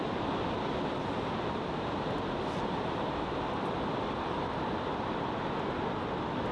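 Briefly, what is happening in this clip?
Surf and wind on an open beach: a steady, even roar with no breaks or distinct events.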